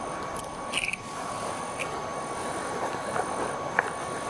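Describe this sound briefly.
Eggs cracked and tipped into a wooden bowl, with short sharp clicks and knocks of handling, over outdoor ambience with birds chirping and a faint steady high tone.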